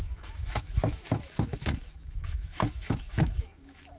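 A run of sharp knocks, about nine strikes in two quick bursts, stopping about three and a half seconds in.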